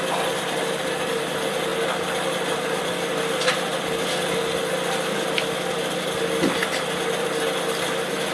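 A steady mechanical hum, like a small motor running, with a few faint clicks and paper rustles from handling a paper cone.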